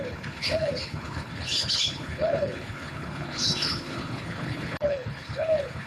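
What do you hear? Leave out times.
Caged spotted dove (Kelantan derkuku) cooing in short, slightly falling notes, phrase after phrase in small groups. Higher chirps from other small birds come in bursts between the phrases.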